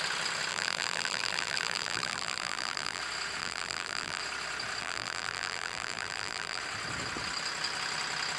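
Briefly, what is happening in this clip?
Tata 3718 truck's newly installed Cummins BS4 six-cylinder diesel engine running at idle after the engine replacement, with a steady high whine over it.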